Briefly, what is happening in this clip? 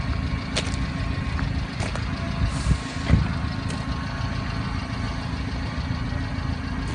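Subaru Sambar kei truck engine idling steadily.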